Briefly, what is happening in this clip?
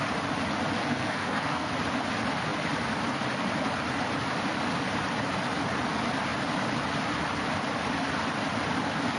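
Water pouring and splashing down the stepped pools of a concrete fish ladder: a steady, loud rush that does not change.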